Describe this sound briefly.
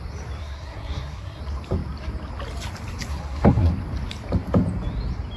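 Kayak paddling on a calm river: water movement and a low rumble, with a few knocks.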